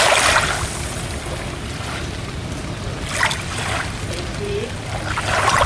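Small, gentle waves lapping on a sandy beach, with three soft splashes, one early, one midway and one near the end, over a steady low rumble.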